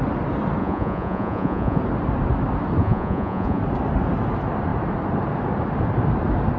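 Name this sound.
traffic noise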